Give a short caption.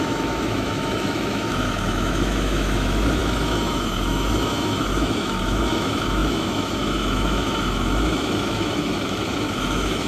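Vimek 870.2 forwarder's diesel engine running steadily while its hydraulic crane works.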